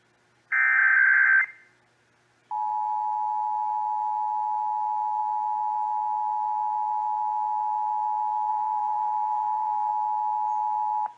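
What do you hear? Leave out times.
Emergency Alert System test tones heard through a Sangean portable radio's speaker.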